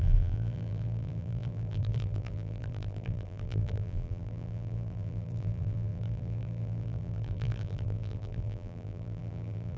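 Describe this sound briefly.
Computer keyboard typing: keys clicking in short irregular bursts, over a steady low hum.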